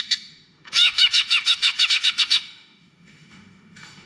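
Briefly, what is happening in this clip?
Cucak hijau (green leafbird) singing.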